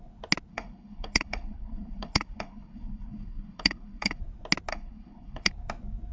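Computer mouse button clicking: about a dozen sharp clicks, several in quick press-and-release pairs, as strokes are drawn with an on-screen pen tool.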